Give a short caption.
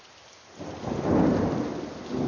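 Steady rain hiss fading in.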